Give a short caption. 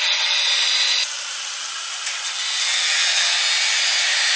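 Steady abrasive rubbing and grinding from tool work on metal, a dense hiss in several stretches that break off abruptly.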